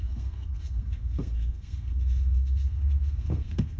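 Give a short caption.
Scattered clicks and knocks of parts and hand tools being handled while the ATV's airbox and air intake are refitted and tightened, over a steady low hum.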